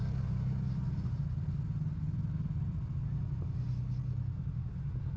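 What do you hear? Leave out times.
Side-by-side UTV engines running in a steady low drone.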